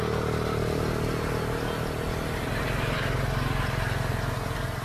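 Motor vehicle engine droning on the road as it passes, fading away, swelling a little around the middle, then fading again.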